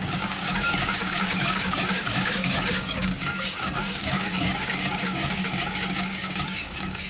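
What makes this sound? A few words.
whisk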